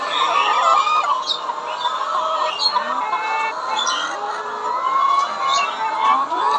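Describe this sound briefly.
A flock of caged laying hens clucking and calling over one another continuously, with a few brief clicks among the calls.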